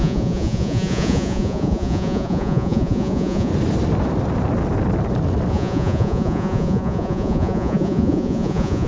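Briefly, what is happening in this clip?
A snowboard sliding and scraping over soft, wet snow, with wind buffeting the microphone.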